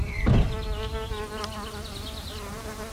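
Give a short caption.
A car driving away fades out.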